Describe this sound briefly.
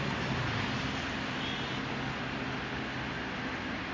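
Freight train of covered wagons rolling past at a distance.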